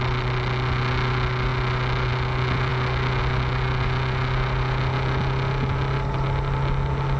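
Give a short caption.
Honda CBR600 F4i's inline-four engine pulling away and working up through the gears.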